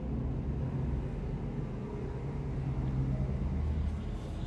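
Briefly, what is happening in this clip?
Steady low background rumble.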